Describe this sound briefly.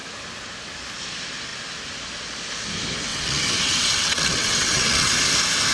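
Steady rain.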